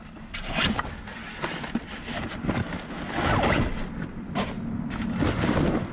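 A rucksack being handled and packed: irregular rustles and scrapes of fabric and gear, with a sharp one about half a second in and longer scrapes in the middle and near the end.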